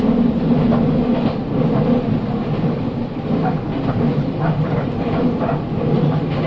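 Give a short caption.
Nankai Railway Airport Express electric train running at speed, heard from on board: a steady running rumble and motor hum, with irregular clicks from the wheels over the track.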